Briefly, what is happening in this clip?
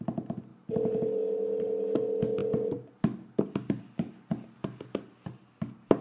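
Telephone ringback tone on a call over Skype.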